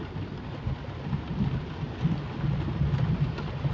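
Rain falling steadily, with a low rumble of thunder underneath.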